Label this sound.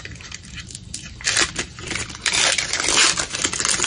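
card pack wrapper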